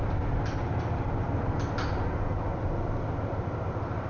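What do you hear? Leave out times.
Diesel train running along the line, a steady low engine and wheel rumble that slowly fades.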